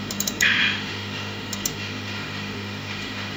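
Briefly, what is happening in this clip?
A handful of faint, scattered computer mouse and keyboard clicks over a low, steady electrical hum.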